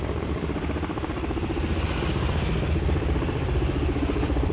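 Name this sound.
engine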